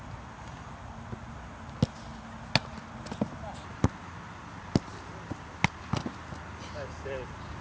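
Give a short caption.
Soccer balls being kicked in shooting practice.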